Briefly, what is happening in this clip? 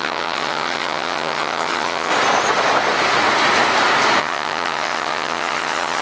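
1988 HayBuster H1100 tub grinder running off a tractor's 1000 PTO: a loud, steady mechanical noise of engine and machinery.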